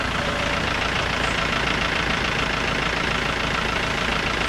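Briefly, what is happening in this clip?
A heavy engine running steadily at idle, growing a little louder.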